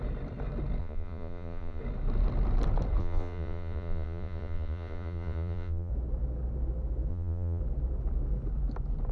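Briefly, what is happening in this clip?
Car driving in town heard from inside the cabin: a steady low road and engine rumble.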